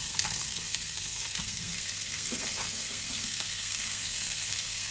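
Sliced onion sizzling as it hits a hot frying pan of butter: a steady hiss with scattered crackles and pops.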